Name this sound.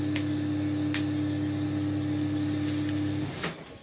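microwave oven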